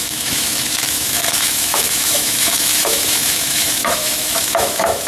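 Seasoned ground beef frying in a pan with a steady sizzle while a utensil stirs it, scraping and knocking against the pan. The knocks come more often near the end.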